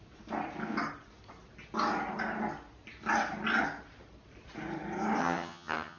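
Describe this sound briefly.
Lilac merle French bulldog puppy barking and growling in a long run of short yaps, in clusters with brief pauses between them.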